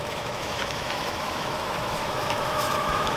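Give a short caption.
Tesla Model 3 rolling up slowly at low speed.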